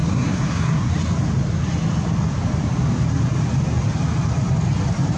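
Steady low rumble with an even hiss, loud and unchanging, with no distinct events.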